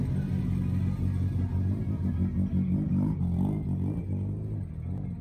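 Toyota AE86 Sprinter Trueno's engine running loud at low revs as the car drives slowly past, with a brief rise in pitch about two and a half seconds in; the sound eases off as it moves away near the end.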